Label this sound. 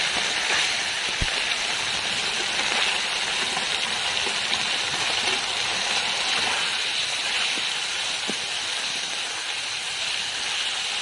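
frying fish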